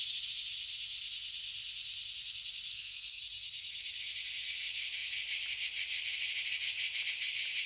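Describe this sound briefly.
Chorus of singing insects.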